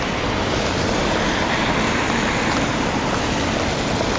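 Steady city street noise on wet streets in the rain: an even hiss of traffic and tyres on wet pavement with no distinct events.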